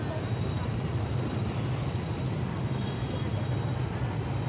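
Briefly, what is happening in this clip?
Motorbike and scooter engines in dense city traffic running with a steady low hum while the traffic waits at a light.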